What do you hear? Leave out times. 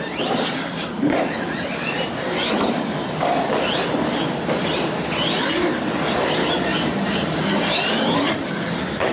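R/C monster truck driven hard on a concrete floor: its motor whines up and down with the throttle, the tyres scrub and squeal, and sharp knocks come from bumps and landings.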